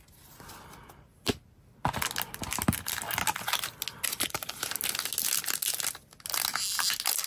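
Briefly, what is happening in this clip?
The wrapper of a 2023 AEW Upper Deck trading card pack being torn open and crinkled by hand.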